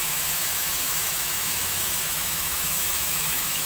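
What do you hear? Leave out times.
Thin potato slices deep-frying in hot refined oil in an aluminium kadhai, with a steady sizzle of oil bubbling hard around the slices as they cook.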